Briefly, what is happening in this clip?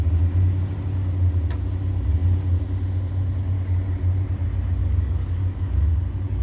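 Engine of a Dodge Ramcharger running at low revs as the truck crawls over rocks, a steady low rumble.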